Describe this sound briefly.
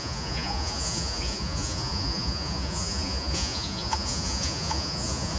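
Forest insects keeping up a steady high-pitched trill.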